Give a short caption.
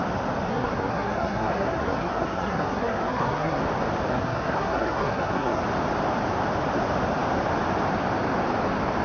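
Rushing water of the Bow River's falls and rapids.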